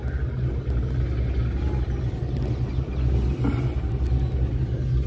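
A low, steady rumble.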